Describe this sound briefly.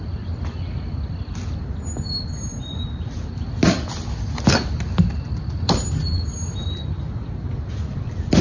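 A youth bat knocking tossed balls in batting practice: a string of sharp hits.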